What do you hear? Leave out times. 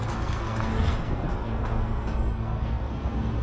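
Recycling truck's engine running with a steady low hum.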